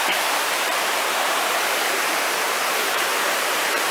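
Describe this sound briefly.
Fast river rushing over rocks, a steady, even roar of white water, running high after heavy rain.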